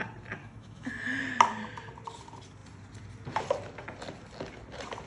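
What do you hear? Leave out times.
Light handling noises at a table: a few sharp taps and knocks, about four in all, with soft rustling between them, as a paper cup and paper banknotes are handled and set down.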